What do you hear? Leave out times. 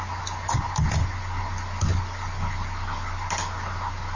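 Computer keyboard keystrokes and mouse clicks come as scattered single clicks.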